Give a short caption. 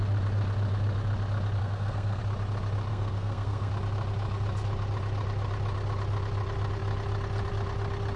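Scania V8 truck diesel engine idling with a steady deep hum.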